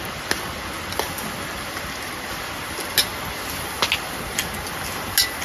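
Metal spoon clicking against a stainless steel bowl as food is served: a handful of scattered, light clicks at irregular intervals.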